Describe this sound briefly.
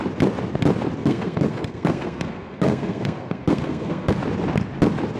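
Dun Pai 'Staying Power' 200-shot compound cake firing continuously.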